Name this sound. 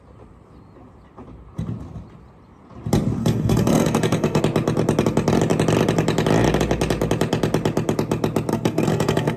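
three-wheeler engine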